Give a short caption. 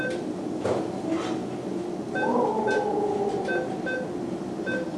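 Cash machines in use.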